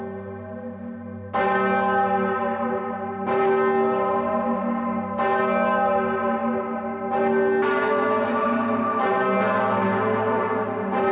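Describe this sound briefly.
Full peal of large Grassmayr-cast bronze church bells swinging, recorded up in the bell tower, the deep bells humming on between strokes.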